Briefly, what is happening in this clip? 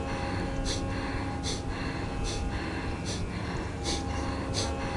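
Kapalbhati breathing.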